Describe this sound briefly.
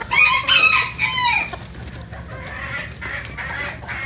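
Chickens clucking and calling, with a rooster crowing among three louder calls.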